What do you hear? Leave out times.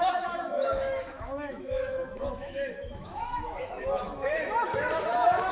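Basketball bouncing on a sports-hall floor during play, with players' and spectators' shouts echoing in the hall.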